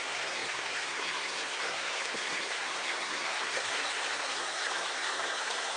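Shallow, rocky creek running and babbling steadily over stones.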